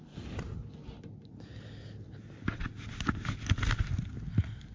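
Handling noise in a plastic kayak: light knocks and scrapes as the person shifts and reaches over the side, bunched together from about three seconds in to near the end.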